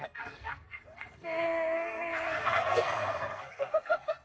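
A large flock of domestic turkeys gobbling together in one loud chorus that starts about one and a half seconds in and lasts about two seconds, with a few short calls before and after.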